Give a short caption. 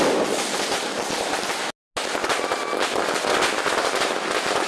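A firework rocket gives a short falling whistle as it climbs.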